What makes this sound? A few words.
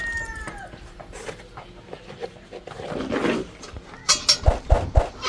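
rooster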